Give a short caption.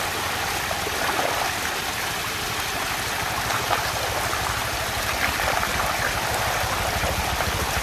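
Water rushing steadily down a whirlpool vortex, with a few brief splashes as small plastic toys drop into the funnel.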